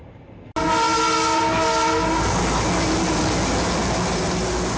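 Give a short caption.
Darjeeling Himalayan Railway train's horn blowing two long blasts over the rumble of the narrow-gauge train running.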